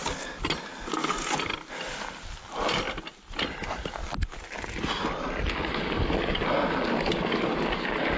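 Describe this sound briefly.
Mountain bike rolling down a rough trail: tyres running over stones and roots, with many sharp knocks and rattles from the bike.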